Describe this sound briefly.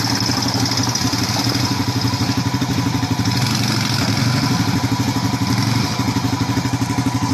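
Yamaha Bear Tracker ATV's single-cylinder four-stroke engine running steadily at low revs while crawling through a rutted creek bed.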